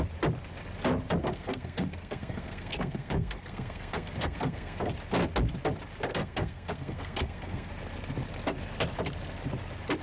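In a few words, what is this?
hail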